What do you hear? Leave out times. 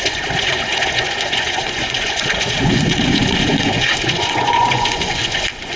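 Muffled underwater ambience from a diver's camera.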